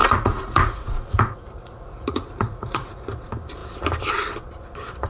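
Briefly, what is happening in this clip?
Wooden bento boxes handled on a stone countertop: lids set on and the two tiers stacked.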